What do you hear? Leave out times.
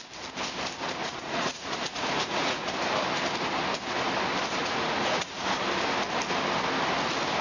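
Heavy steel chains clinking and rattling as they are hung around a lifter's neck and swing during weighted dips, over a steady loud hiss with a thin high-pitched whine.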